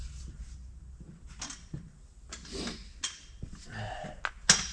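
Scattered clinks and knocks of hand tools on engine metal as a stubborn part is worked loose, with one sharper metallic clank near the end.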